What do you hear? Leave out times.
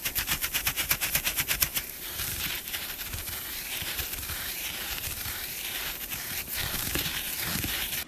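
Makeup brush bristles scrubbed back and forth over the textured silicone ridges of a Real Techniques brush-cleansing palette in soapy lather: a faint, wet scratching made of quick repeated strokes.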